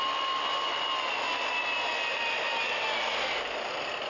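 Corded Milwaukee 5540 sander/polisher running with a steady high motor whine, which dips in pitch and fades somewhat about three seconds in.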